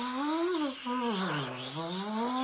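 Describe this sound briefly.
A man's voice holding one long wordless vocal sound, an impressed exclamation.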